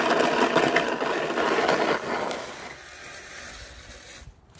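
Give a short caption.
Plastic snow shovel blade scraping along pavement as it pushes a load of snow.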